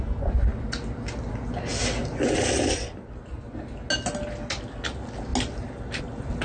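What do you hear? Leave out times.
Metal chopsticks and a spoon clicking against a glass bowl of ramyeon noodles.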